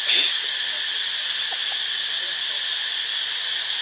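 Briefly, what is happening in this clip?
Steady high-pitched drone of an insect chorus that never lets up.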